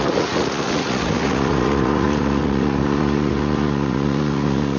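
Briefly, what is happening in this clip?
Motorboat engine running steadily under way, with wind noise on the microphone.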